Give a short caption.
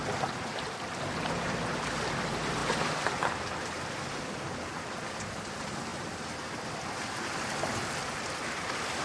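Chevy 4x4 driving along a muddy dirt track, its tyres splashing and churning through puddles over the low running of the engine. A few sharp knocks stand out.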